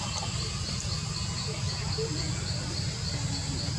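Insects chirping in a steady, even rhythm of about three to four pulses a second over a continuous high trill, with a steady low rumble underneath.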